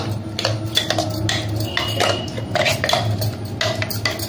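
A metal spoon scraping and knocking against the inside of a stainless steel mixer-grinder jar as ground coconut chutney is emptied out. The knocks come as sharp metallic clinks, about two a second.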